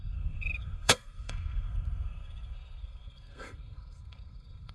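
A single shot from an Air Arms Ultimate Sporter .22 pre-charged pneumatic air rifle: one sharp crack about a second in, followed by a fainter click, over a low rumble.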